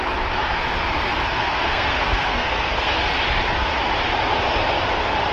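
Airliner engines running steadily, with gusting wind buffeting the microphone as a ragged low rumble.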